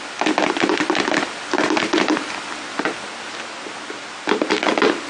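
Hands squeezing and kneading a Play-Doh egg, giving soft sticky crackles and taps in about four short bursts.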